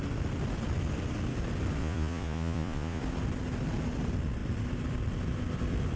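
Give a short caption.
Motorcycle engine running while riding, under a loud rush of wind on the microphone.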